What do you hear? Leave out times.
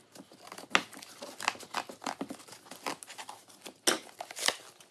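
Cardboard box being ripped open by hand and cut with scissors.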